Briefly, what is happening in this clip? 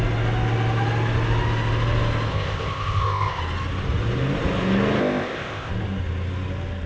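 Truck engine running and revving while a winch strains under load, pulling a stuck Toyota Tundra and its trailer out of mud.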